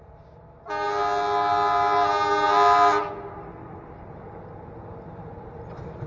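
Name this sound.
train horn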